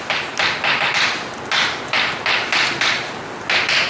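Chalk tapping and scratching on a blackboard as words are written: about a dozen short, sharp strokes at an irregular pace.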